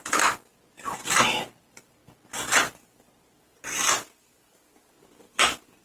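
Carving knife slicing shavings from the outside of a wooden kuksa. There are six separate cuts about a second apart, each a short slice that swells and then stops abruptly.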